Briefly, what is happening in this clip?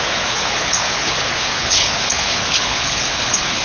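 Small birds chirping.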